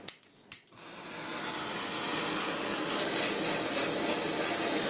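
Two sharp clicks, then a butane culinary torch on a gas canister lights and runs with a steady hiss of the flame, building up over about a second and holding even, as it caramelises sugar on crème brûlée.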